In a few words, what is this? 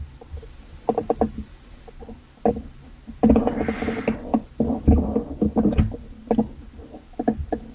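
desk handling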